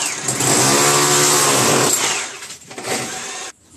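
Electric hammer drill with a chisel bit chipping a pipe channel into a brick wall, its motor pitch rising and falling under the operator's trigger. It runs hard for about two seconds, eases off, gives a short burst near three seconds, then stops suddenly.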